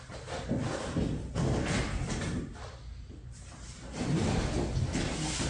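Large cardboard shipping box being handled: irregular scraping and rubbing of cardboard, with a sharp knock about a second in and busier scraping near the end.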